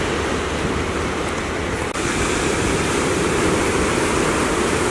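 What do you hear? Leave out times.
Ocean surf breaking and washing over rock ledges: a continuous rushing that swells and eases, with wind rumbling on the microphone.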